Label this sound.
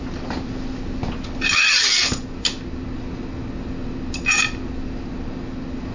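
metal tools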